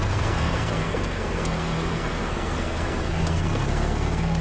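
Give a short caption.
A car door shuts.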